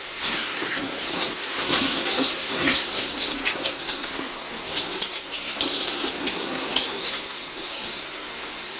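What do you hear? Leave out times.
Shower running: a steady spray of water falling on a person and the tiled floor, with uneven splashing.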